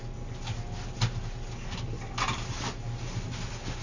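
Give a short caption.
Baseball trading cards being handled and flipped through by hand: soft, scattered rustles and light card clicks.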